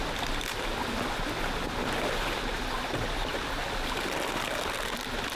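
Steady rush of flowing creek water, with a few scattered clicks.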